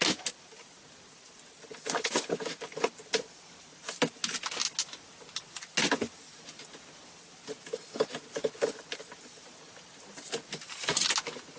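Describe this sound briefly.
Handling noises: scattered sharp clicks and knocks of hard plastic, with soft rustling in between, as the handle of a plastic basket is wrapped with a strip of material.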